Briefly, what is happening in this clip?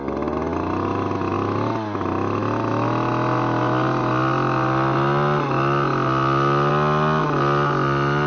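Two-stroke chainsaw running hard while cutting into the base of a dead tree trunk.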